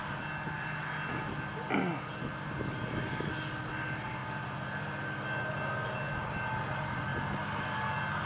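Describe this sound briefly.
Two EMD SD40-2 diesel locomotives, turbocharged 16-cylinder engines, leading an approaching freight train: a steady engine drone that grows gradually louder as the train nears.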